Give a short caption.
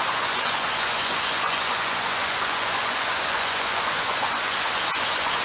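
Steady rain.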